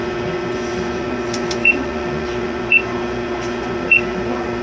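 GoPro Hero 9 action camera beeping three times, short high beeps about a second apart, as its buttons are pressed; two faint clicks come just before the first beep. A steady low hum runs underneath.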